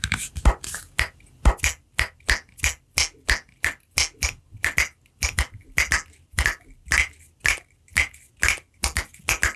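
Finger snaps close to a microphone, a steady run of sharp separate snaps at about three a second.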